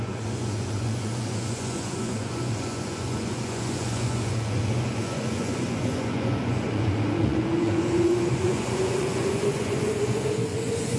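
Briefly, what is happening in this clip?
Kintetsu express electric train at a station platform: a steady low hum while it stands.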